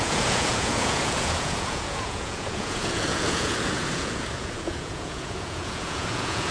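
Steady outdoor wind and water noise, an even rushing hiss with no distinct events, with wind buffeting the microphone.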